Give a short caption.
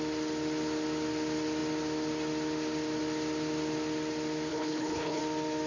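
Model 198 5.3 hp single-phase electric hammer mill running steadily as sawdust and wood chunks are fed in and ground to fine powder through its 2 mm screen.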